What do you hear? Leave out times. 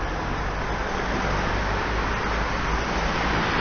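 Street traffic: cars driving past close by.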